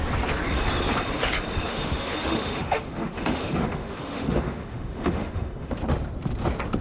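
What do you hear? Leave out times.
Wind buffeting the microphone over the rush of water past a sailing yacht's hull, with repeated sharp clicks and knocks from the sails, rigging and deck gear as the boat tacks.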